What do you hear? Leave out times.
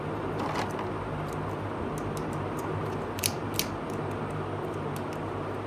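Small plastic toy kitchen pieces being handled and set down: a few light clicks.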